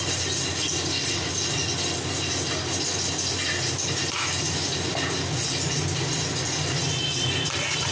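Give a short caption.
Thick batter being scooped by hand into a stainless steel sev press cylinder: a few short, soft clinks and scrapes of the metal tube against the glass bowl and wet batter, scattered over a steady low hum.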